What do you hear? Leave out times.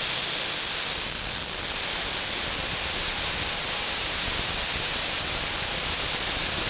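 Home-built gas turbine made from a Holset turbocharger, starting and spooling up with a loud rushing noise.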